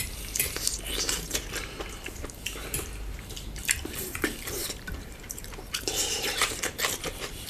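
A fork clinking and scraping against a plate, in scattered light clicks, with soft eating sounds between them.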